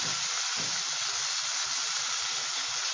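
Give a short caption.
Freshly added wet vegetables (brinjal, drumstick, beans and potato, kept in water after cutting) sizzling in hot oil in an aluminium pot: a loud, steady frying hiss.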